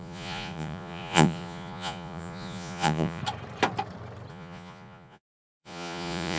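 A few sharp, irregular knocks and thuds inside a wooden fishing boat, the loudest about a second in. A boat engine runs low underneath.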